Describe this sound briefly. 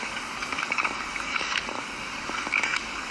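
Steady hiss with scattered crackles and clicks.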